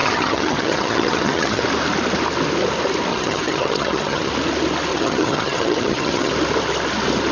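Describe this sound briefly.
Shallow river water rushing and splashing over rocks close by, a steady even rush.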